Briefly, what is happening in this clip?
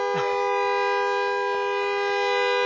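Vehicle horn held on in one long unbroken blast, its two tones sounding together: a dog is standing on the steering wheel. A brief shout or laugh cuts over it a few times.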